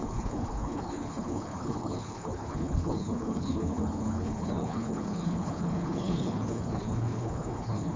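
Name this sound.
animal chirps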